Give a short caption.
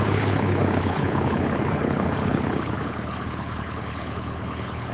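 Reims-Cessna 150 light aircraft taxiing after landing. Its four-cylinder piston engine and propeller run steadily at low taxi power.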